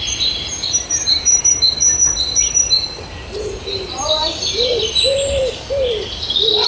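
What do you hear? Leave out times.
Several small songbirds singing and chirping, with quick repeated high notes and trills throughout.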